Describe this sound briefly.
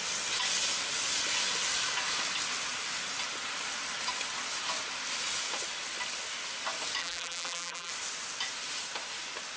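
Tomato slices, shallots and green peppercorns sizzling in hot oil in a large aluminium pot while chopsticks stir them.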